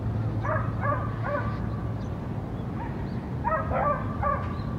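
Short animal calls outdoors, in two runs of three, one about a second in and one near four seconds, with faint high bird chirps near the end.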